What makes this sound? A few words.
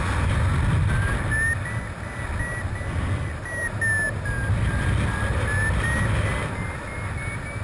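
wind noise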